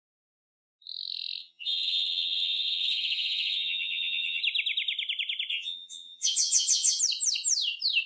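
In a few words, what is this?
canary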